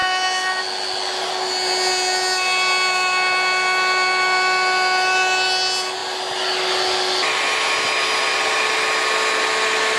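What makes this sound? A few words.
handsaw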